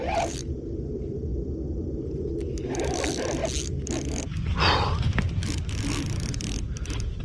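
Spinning reel in a fight with a large Chinook salmon: short zipping scrapes from the reel a few times, with a few sharp clicks near the end, over a steady low rumble of handling noise.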